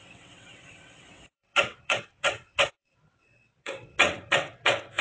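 A faint steady hum stops abruptly, then comes a run of sharp knocks: four quick strokes, a short pause, then seven more at about three a second.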